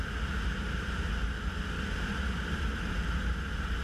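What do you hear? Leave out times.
Tanarg microlight trike's engine and pusher propeller running steadily in cruising flight, an even drone with no change in pitch.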